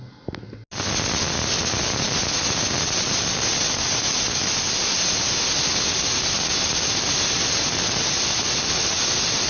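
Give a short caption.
Pressure cooker whistle: steam venting through the weighted valve of an aluminium pressure cooker on a gas stove.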